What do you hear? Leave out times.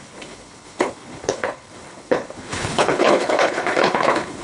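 Fireworks stars being set by hand into a paper shell half of a large shakudama firework: scattered small clicks as the pellets knock against each other and the shell.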